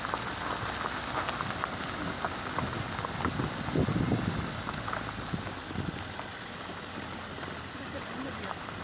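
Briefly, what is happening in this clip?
A vehicle driving on a dirt road: a dense crackle from the tyres on gravel over a low, steady engine drone.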